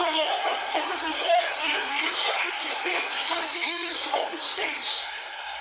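Television football broadcast playing at low level: a play-by-play announcer talking over the game.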